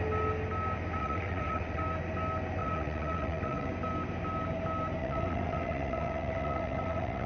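Reversing alarm of a large 8-ton forklift beeping in quick, evenly spaced beeps at one pitch as it backs up, over the steady hum of its engine.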